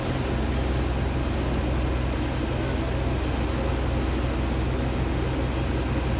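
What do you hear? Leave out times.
A water pump's engine running steadily, with the rushing hiss of a high-pressure water jet from a hose blasting into wet sand.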